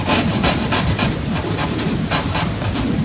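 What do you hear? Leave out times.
Willow charcoal scratching faintly on cartridge paper as a drawing is shaded, in short, irregular strokes.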